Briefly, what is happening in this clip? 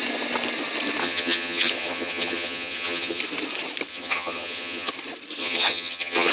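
Bicycle ridden over a woodland trail: tyres crunching over the ground, and the bike clicking and rattling over bumps.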